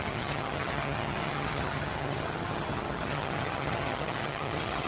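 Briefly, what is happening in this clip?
Ocean surf breaking on a sandy beach.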